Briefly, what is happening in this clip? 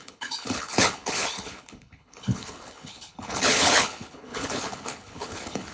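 Gift wrap crinkling and a cardboard box rustling and scraping as a wrapped package is pulled out of its shipping box. It comes in uneven bursts.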